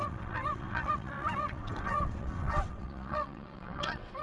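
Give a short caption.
Geese honking.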